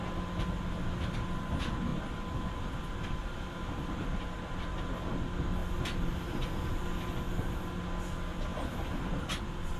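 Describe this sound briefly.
Running sound inside a Seibu 301 series resistance-controlled electric train's motor car: a steady rumble of wheels and running gear with a constant low hum and a steady higher tone.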